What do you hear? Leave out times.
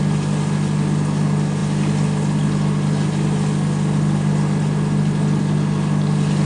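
Aquarium pump running: a steady low hum with an even rush of moving water over it.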